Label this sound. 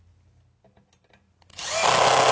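impact driver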